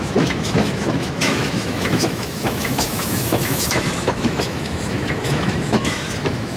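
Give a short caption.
A steam tank locomotive and its two-axle passenger coaches rolling past at low speed. The wheels click over the rail joints in a steady run of knocks, and the sound slowly fades as the train moves away.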